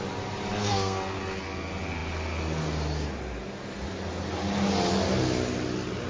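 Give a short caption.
Road traffic.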